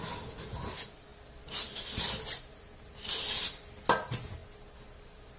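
Kitchenware being handled: three short rasping scrapes, then a sharp knock about three and a half seconds in.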